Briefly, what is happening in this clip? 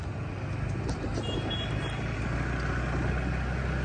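Motorbike riding along a dirt road: a steady low engine and wind drone that grows louder as it picks up speed.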